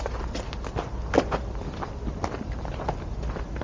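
Footsteps of a person walking, an irregular series of short steps, the sharpest about one and a half seconds in, over a steady low rumble.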